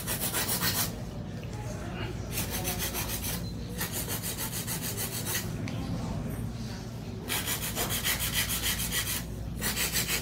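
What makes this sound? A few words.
nail file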